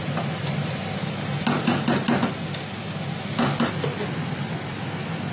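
A cooking utensil knocking against a small frying pan in which beetroot pieces are frying: four quick taps, then two more about a second and a half later, over a steady low hum.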